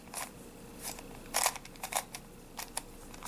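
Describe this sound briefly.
Plastic face-turning octahedron puzzle being twisted by hand.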